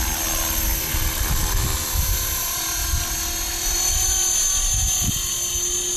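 Electric 450-size RC helicopter flying low: a high-pitched whine from the motor and gears with the whirr of the rotor blades, the pitch shifting as it manoeuvres. An irregular low rumble of wind buffets the microphone.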